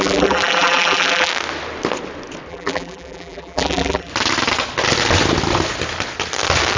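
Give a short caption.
Aerial fireworks shells bursting in a quick run of sharp bangs.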